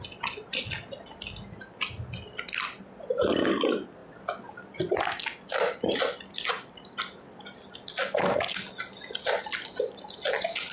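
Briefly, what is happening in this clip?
Close-miked eating by hand: wet chewing and mouth smacks over a mouthful of chole (spiced chickpea curry), with fingers mixing the curry on the plate. Short irregular clicks and smacks, a few louder ones standing out.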